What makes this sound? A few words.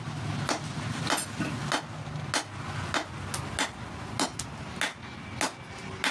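hammer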